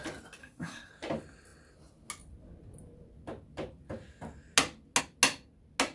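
Hammer tapping the end of a screwdriver held like a drift against the clutch centre of a Honda CB750 K0, metal on metal. A few light taps come first, then four sharper, louder strikes in quick succession near the end.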